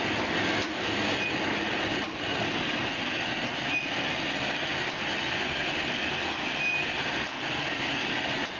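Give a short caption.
Rotary pleating machine running steadily, its grooved rollers scoring filter media and folding it into pleats with a continuous mechanical running noise.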